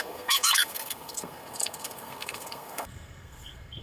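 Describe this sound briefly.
Baby chicks peeping faintly in a run of short, high cheeps.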